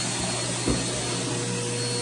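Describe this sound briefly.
Vacuum cleaner running steadily with its floor nozzle pushed back and forth over carpet: a constant motor hum and airflow hiss, broken by a few sharp clicks.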